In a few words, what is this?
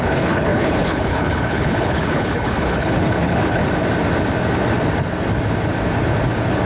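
truck engine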